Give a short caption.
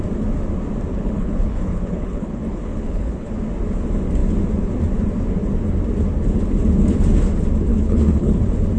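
A coach's engine and road noise drone steadily inside the cabin while under way.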